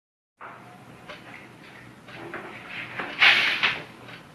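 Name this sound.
door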